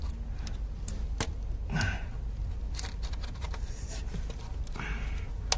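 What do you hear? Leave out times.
Scattered clicks, taps and short rattles of hand tools, plastic connectors and engine parts being handled during reassembly of a car engine, over a steady low hum.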